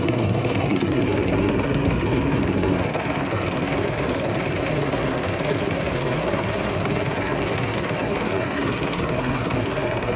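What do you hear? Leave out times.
Small single-cylinder engine of a peque-peque, a longtail-propeller river canoe, running steadily under way.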